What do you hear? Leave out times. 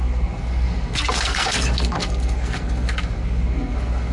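A low, steady, pulsing motor drone runs throughout.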